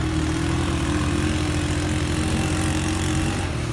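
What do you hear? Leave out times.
Motorcycle engine running while riding.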